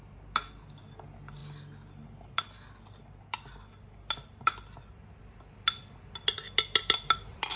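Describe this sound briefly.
Scattered clinks and knocks of a ceramic bowl and metal spoon against a plastic flour sifter as flour is poured into it.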